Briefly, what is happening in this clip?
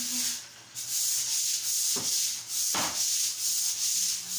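Long-handled scrub brush scrubbing a tiled floor in bursts of rapid back-and-forth strokes.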